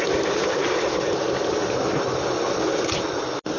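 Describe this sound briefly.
Thick tomato and pepper sauce bubbling in a large pot, a steady low blubbing with small pops.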